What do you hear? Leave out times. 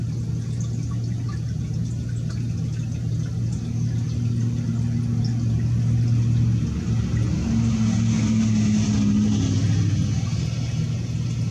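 Steady low hum.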